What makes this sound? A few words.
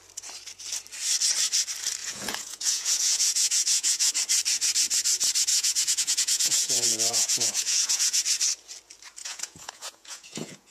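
sanding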